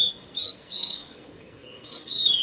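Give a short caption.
Male blue-and-white flycatcher singing.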